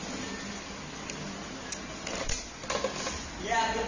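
A few short metallic clicks from a PCP air rifle's action being worked, with the loudest sharp snap about two and a half seconds in. This is typical of cocking the rifle and chambering the next pellet between shots.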